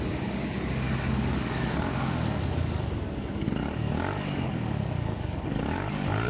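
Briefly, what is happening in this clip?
Suzuki Raider R150's single-cylinder four-stroke engine revved again and again through an Exos X6 aftermarket muffler, its pitch rising and falling with each throttle blip.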